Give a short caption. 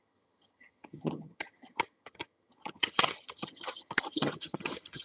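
Hands tearing the wrapping off a sealed cardboard box of trading cards and opening it: a few scattered clicks.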